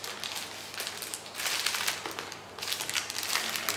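Plastic courier mailer bag crinkling and rustling in uneven bursts as it is cut open with scissors and handled.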